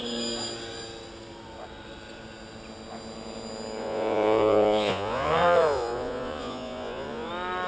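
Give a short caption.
Electric RC flying wing's motor and propeller whining, the pitch rising and falling again and again as the throttle changes and the wing makes close passes.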